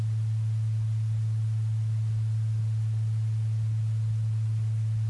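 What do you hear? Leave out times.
A single steady low pure tone, unchanging in pitch and level: the base tone of a binaural beat for meditation.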